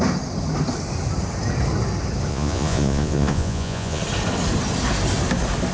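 Reverchon spinning coaster car running on its steel track: a steady rumble of the wheels with a few short clacks.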